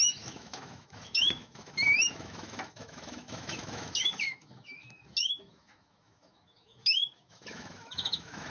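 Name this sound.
finches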